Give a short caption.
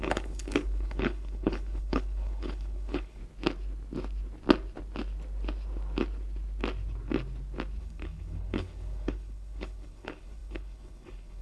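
White Turkestan chalk being bitten and chewed close to a clip-on microphone.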